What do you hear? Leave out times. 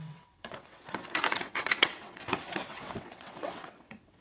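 Cardboard and clear plastic crinkling and rustling in irregular crackles as a small ornament is worked out of an advent calendar door and handled in its plastic wrapper.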